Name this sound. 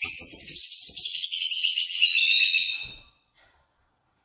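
parrot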